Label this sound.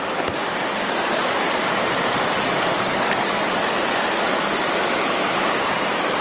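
creek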